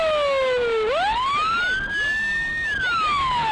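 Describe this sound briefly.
Emergency vehicle siren sounding a slow wail.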